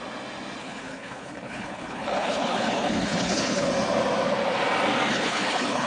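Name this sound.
traffic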